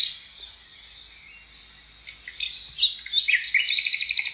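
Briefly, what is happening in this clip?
Several small birds singing and chirping at once, overlapping rapid trills and twitters in bursts with short lulls.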